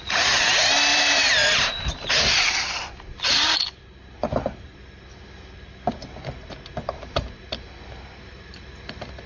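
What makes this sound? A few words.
drill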